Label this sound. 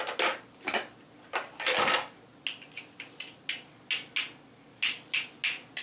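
toy blocks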